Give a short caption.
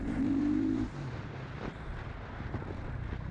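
Motocross dirt bike engine heard from on board, revving hard in several loud full-throttle stretches, the revs dropping back between them as the throttle eases off.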